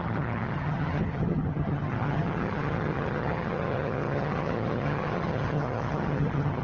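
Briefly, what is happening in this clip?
Goodyear blimp's engines and propellers droning steadily as it comes in to land with its handling lines down, with a few gusts of wind buffeting the microphone.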